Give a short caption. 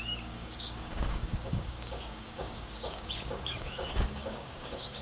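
Small birds chirping and twittering, faint.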